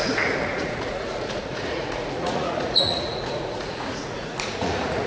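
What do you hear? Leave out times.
Large sports hall ambience during a table tennis tournament: a murmur of voices with scattered short clicks of ping-pong balls.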